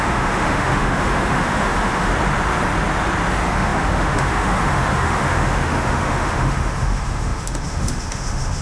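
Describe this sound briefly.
Car engine and road noise heard from inside the cabin while driving through a narrow rock tunnel: a steady rushing drone over a low rumble.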